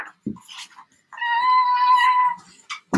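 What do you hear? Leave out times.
Pages of a picture book being turned, with a few soft knocks.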